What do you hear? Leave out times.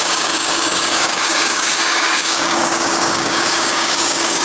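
Compressed air hissing steadily from a truck tyre's open valve stem while the valve core is being changed.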